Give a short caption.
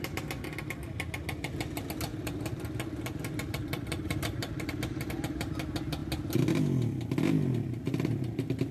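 Motorcycle engines running close by, a rapid even pulsing throughout.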